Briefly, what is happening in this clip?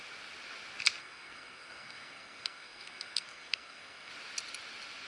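Raindrops striking an action camera's housing: a dozen or so sharp, irregular ticks.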